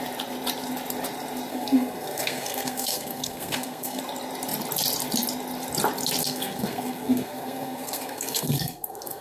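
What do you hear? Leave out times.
Tap running into a bathroom sink, with irregular splashes as a face is rinsed with the hands.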